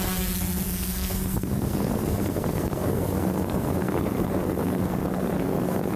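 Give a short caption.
DJI F450 quadcopter's brushless motors and propellers humming steadily as heard from the onboard camera, with heavy wind rush over the microphone.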